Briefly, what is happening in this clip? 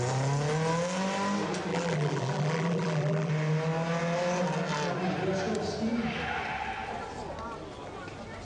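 Rally car engine revving hard on a street stage.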